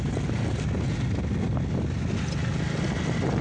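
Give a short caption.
Steady rumble of a vehicle on the move, its engine and road noise mixed with wind buffeting the microphone.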